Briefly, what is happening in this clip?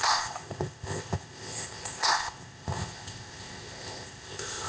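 Kitchen knife cutting raw peeled carrots lengthways on a chopping board.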